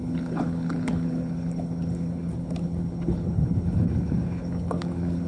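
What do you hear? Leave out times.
A cat eating wet food from a plastic tray, with small wet chewing and licking clicks, over a steady low engine hum.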